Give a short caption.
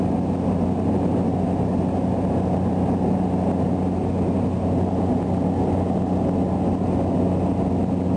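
Cessna Caravan's single-engine Pratt & Whitney PT6A turboprop and propeller droning steadily, heard inside the cabin in flight.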